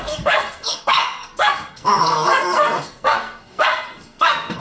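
A dog barking in a quick series of short barks, about eight of them, each one falling in pitch.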